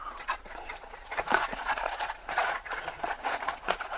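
Cardboard flaps of a trading-card blaster box being pried open and handled: soft, irregular scraping and rustling of thin card stock.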